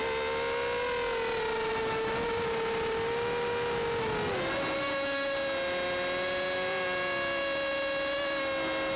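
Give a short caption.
Vortex quadcopter's electric motors and propellers whining up close from the onboard camera, in several pitches that wander up and down with the throttle.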